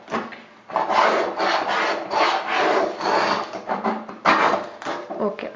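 A flat steel spatula scraping against the inside of a stainless steel saucepan as it stirs a frothy liquid. The metal-on-metal rasping comes in repeated strokes, a little more than one a second, and thins out near the end.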